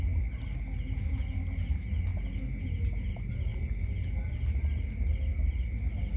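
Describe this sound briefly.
Crickets and other night insects chirping steadily in an even, pulsing chorus over a low rumbling noise.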